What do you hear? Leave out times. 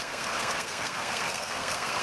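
Heavy summer rain pelting a pond's surface and the reeds, a dense steady hiss.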